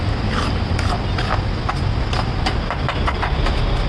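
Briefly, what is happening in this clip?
A steel spatula scrapes and clinks against a large flat iron tawa as masala is stirred into hot oil.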